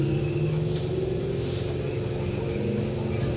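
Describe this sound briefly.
Hankyu 7000 series electric commuter train running and gathering speed: a low rumble of wheels on the track under a motor whine whose several tones slowly rise in pitch.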